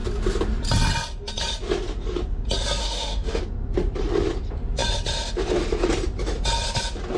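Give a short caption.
Commercial kitchen: a steady ventilation hum.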